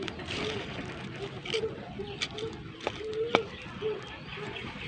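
A dove cooing in a run of short, low notes, with a few sharp clicks and snaps of sticks as a wood fire is fed in a clay stove; the loudest snap comes about three and a half seconds in.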